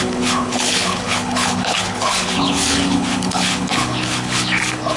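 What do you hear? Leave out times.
A fork stirring and scraping through grated parmesan and breadcrumbs in a bowl: a quick run of scratchy rustling strokes, with a few sharp clicks where the fork hits the bowl.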